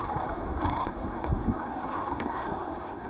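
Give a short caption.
Sandhill cranes calling in flight: a flock's rolling, rattling bugles that waver around one pitch.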